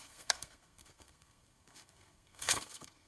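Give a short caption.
Rustling and crinkling of paper and thin card being handled.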